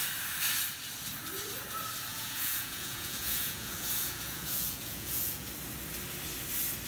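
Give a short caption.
Fiber laser cutting machine cutting thin stainless steel sheet: a steady hiss from the cutting head's assist-gas jet, surging on and off in many short pulses.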